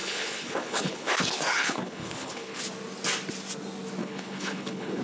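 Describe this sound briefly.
Handling noise as the camera is picked up and moved.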